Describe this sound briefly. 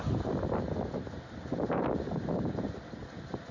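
Engine of a Clark forklift running as the machine drives slowly forward, its sound rising and falling in irregular loud surges.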